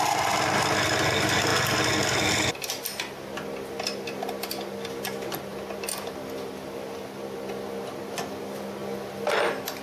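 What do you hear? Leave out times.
Small metal lathe's electric motor and drive running with a steady hum.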